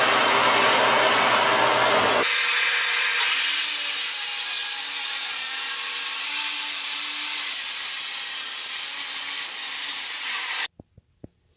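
A shop vac runs while a Craftsman circular saw cuts along a sheet of plywood, the vacuum drawing sawdust through a pipe fitting retrofitted to the saw. The low hum drops away about two and a half seconds in, and all the sound cuts off suddenly near the end.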